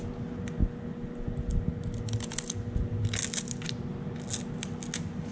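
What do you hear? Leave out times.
Clear plastic decal transfer film crinkling and rustling as it is rubbed down with a card and peeled off a painted brake caliper, in scattered crackles.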